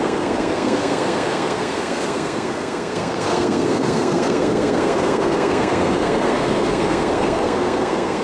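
Ocean surf washing onto a beach: a steady rush of breaking waves that swells louder about three and a half seconds in.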